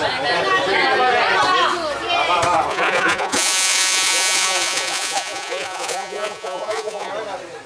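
People talking, then a sudden loud hiss about halfway through that fades away over about two seconds.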